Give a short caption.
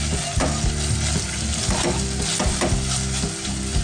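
Wooden spatula stirring cubed chicken with garlic-chilli paste and spices in a pot over a low gas flame, with irregular scrapes and taps against the pot over a steady sizzle of the meat frying.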